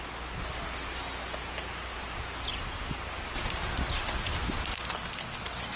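A horse's hooves stepping on soft dirt: a few faint thuds over a steady low outdoor rumble, with one sharp click about five seconds in.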